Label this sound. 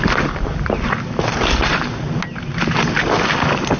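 footsteps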